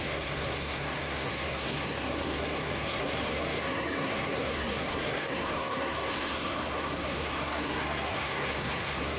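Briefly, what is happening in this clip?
Large mill band saw running steadily and resawing a timber plank, a constant machine hum with the noise of the blade cutting through the wood. It swells slightly now and then as the cut loads it.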